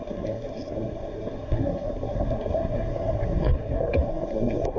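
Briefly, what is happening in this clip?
Muffled underwater sound picked up through a camera housing during a scuba dive.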